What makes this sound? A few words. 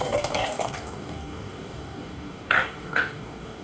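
pouring liquid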